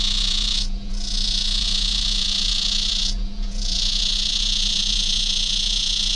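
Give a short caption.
A power engraving handpiece buzzes steadily at a high pitch as it drives a graver into a coin.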